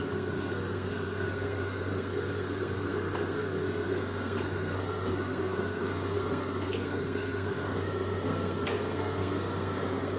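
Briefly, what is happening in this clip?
Stir-frying in a wok over a commercial gas wok burner: a loud, steady burner and extractor-hood noise with food sizzling, and light scrapes and clicks of a metal spatula on the wok.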